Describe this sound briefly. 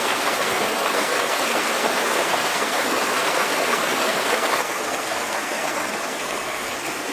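Small mountain creek flowing, a steady rush of water.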